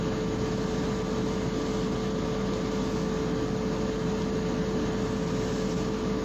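Steady background hum and hiss with one constant mid-pitched tone, unchanging throughout.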